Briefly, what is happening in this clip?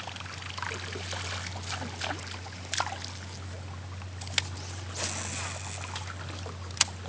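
Water trickling and dripping close to a kayak, over a steady low hum.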